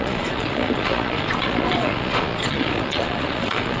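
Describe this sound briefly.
Eating sounds: faint chewing and scattered small clicks as fingers pick noodles from steel plates.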